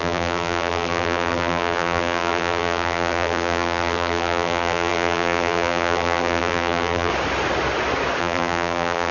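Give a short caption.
Small sea waves breaking and washing in over the shallows: a steady hiss of surf that rises and eases slightly.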